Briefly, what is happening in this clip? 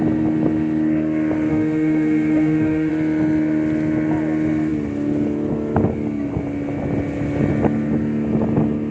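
Outboard motor of a small open boat running steadily under way.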